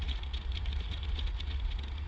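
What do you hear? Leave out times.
Touring motorcycle riding at road speed, heard from a helmet camera: steady wind rush and low buffeting over the engine and tyre noise.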